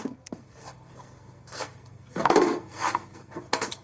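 Handling noise of a removed engine part: scattered clicks and knocks, with a louder rubbing scrape about two and a half seconds in, over a steady low hum.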